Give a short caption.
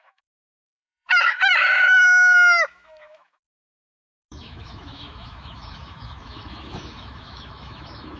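Roosters crowing: five separate cock-a-doodle-doos from several different birds, each a few short syllables ending in a long held note. Faint steady background noise fills the gaps between some of the crows.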